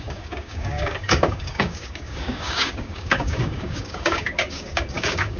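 Deck and water noise on an offshore fishing boat: a low steady rumble under irregular knocks and splashy noises.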